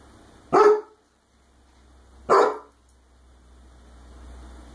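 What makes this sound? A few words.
dog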